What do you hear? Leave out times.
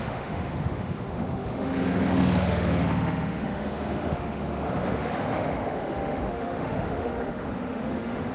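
Road traffic crossing the drawbridge.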